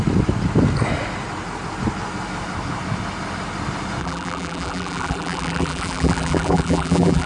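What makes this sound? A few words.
diesel engine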